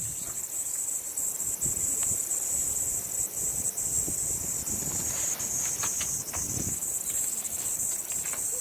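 Steady high-pitched shrill of a summer insect chorus, with soft rustling and a few light ticks close by.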